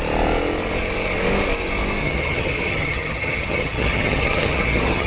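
Honda CRF300L's single-cylinder four-stroke engine running in second gear at a fairly steady pitch, wavering a little with the throttle, over a low rumble of wind on the microphone.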